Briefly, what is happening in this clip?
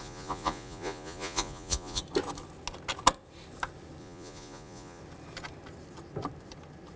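Scattered light metallic clicks and taps of bracket bolts and hand tools being handled as the bolts are threaded in by hand.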